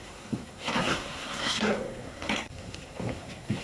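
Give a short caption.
Irregular scraping and knocking of a wooden peel against a metal baking tray and the stove's oven as baked lahmacun are lifted out and set down.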